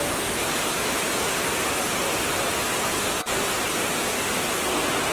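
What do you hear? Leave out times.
Steady rush of a rocky forest stream, water running fast over boulders in a continuous even roar.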